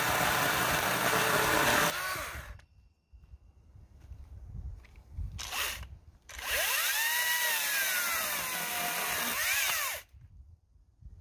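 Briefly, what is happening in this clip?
Two cordless brushless chainsaws run in turn with no load, chains spinning free. The DeWalt 12-inch gives a quick blip.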